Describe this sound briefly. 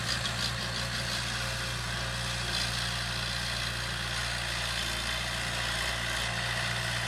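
Komatsu D20A crawler bulldozer's diesel engine running steadily with a constant low hum as the dozer pushes wet soil.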